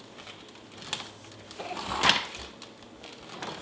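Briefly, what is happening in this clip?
Irregular clicks and clatter of hard plastic as an infant handles the toys on a baby walker's tray.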